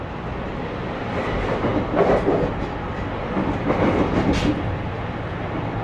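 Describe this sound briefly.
Running noise of a JR Kyushu 813 series electric train, heard aboard motor car KuMoHa 813-107 with Toshiba GTO-VVVF traction control: a steady rumble of wheels on rail, with a few sharper knocks and swells in loudness as it runs.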